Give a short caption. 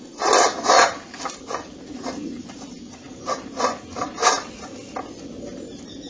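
A dog eating from a stainless steel bowl: crunching and clinks of food and teeth against the metal.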